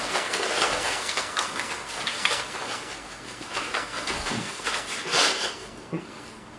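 White powder being dumped and shaken from a carton over a person's head and clothes, making a run of short hissing rustles.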